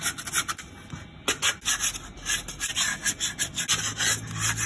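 Hands shaping pieces of sourdough dough on a floured wooden countertop: a quick series of short rubbing scrapes as the dough is pushed and turned against the wood during preshaping.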